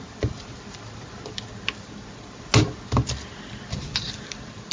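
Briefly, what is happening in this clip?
Handling of a small cardboard product box as it is opened and its sticker removed.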